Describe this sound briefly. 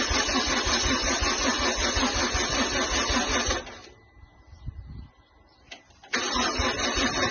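DeLorean DMC-12's engine being cranked by its starter motor in two long, steady bursts.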